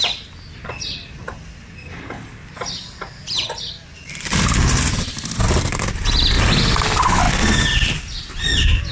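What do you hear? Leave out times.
A peacock and a hen fighting.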